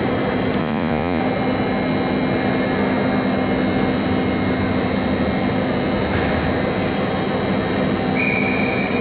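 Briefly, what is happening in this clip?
Electric train equipment running steadily: an even mechanical whirr with a constant high-pitched whine and a low hum, not rising or falling in pitch or loudness.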